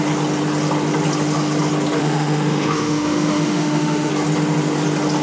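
Steady running-water sound of a reef aquarium's circulation, with a low, even hum from its pumps.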